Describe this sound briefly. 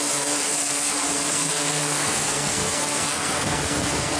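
Twin-turboprop aircraft's engines and propellers droning steadily as it lands on an aircraft carrier deck, with a strong high hiss over the drone.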